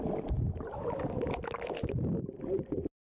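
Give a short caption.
Muffled sloshing and bubbling of water around a waterproof camera held half under the surface, with scattered sharp clicks.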